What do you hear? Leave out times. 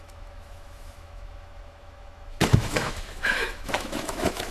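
A cloth wiping a hard floor in short rubbing strokes over a steady low hum.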